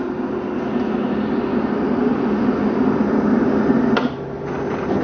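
Graphtec FC9000 cutting plotter's servo motors running as it moves the carriage and feeds the sheet to read the registration marks: a steady motor whine, broken by a click and a short pause about three and a half seconds in before it carries on.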